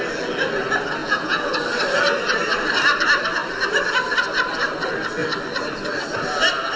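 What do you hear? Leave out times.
Congregation laughing together, many voices at once, going on without a break.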